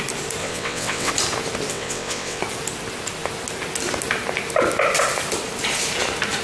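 Sugar glider eating a piece of marshmallow: faint, scattered clicks and smacks of its chewing, with a short cluster of louder little pitched noises about four and a half seconds in, the 'puku-puku' sound it makes while eating.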